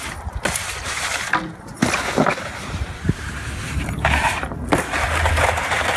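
Snowskate sliding and scraping over thin snow, with a string of sharp clacks and knocks as the board lands and hits the ground, the loudest about four and a half seconds in.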